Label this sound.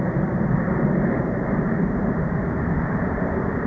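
jet engine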